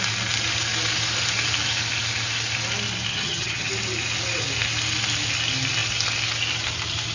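Water sizzling in a hot non-stick frying pan around bread pizzas, a steady hiss as it turns to steam to melt the cheese on top.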